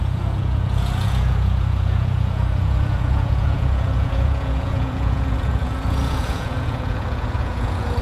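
Vintage David Brown Cropmaster tractor's four-cylinder engine running at a low, steady speed as the tractor drives along.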